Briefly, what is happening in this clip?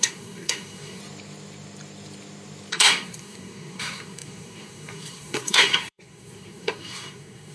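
Metal ladle clinking against the rim and sides of a large stainless-steel cooking pot as pieces of boiled meat on the bone are lifted out of the broth: several sharp clinks at irregular intervals.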